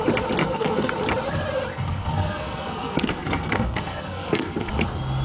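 1987 Ford F-350's 351 Windsor V8 with a Holley four-barrel being cranked on a cold start, with uneven pops as it tries to fire but does not yet catch; the engine is close to flooded.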